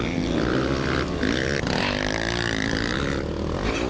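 Yamaha WR250R's single-cylinder four-stroke engine running hard under load, its pitch rising and falling with the throttle.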